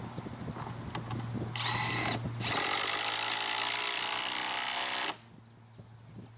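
Cordless drill driving a fastener into the plastic mailbox post: a short burst of the motor about one and a half seconds in, then a longer run of about two and a half seconds that stops suddenly.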